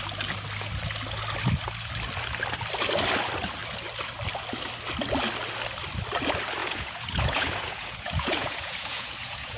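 Soft rustles and small ticks from hands baiting a fishing hook with a prawn among dry leaves, over a steady outdoor hiss, with a faint low hum in the first half.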